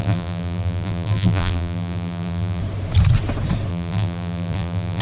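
A few scattered computer keyboard keystrokes and mouse clicks, with a louder cluster of key presses about three seconds in, over a faint steady low hum.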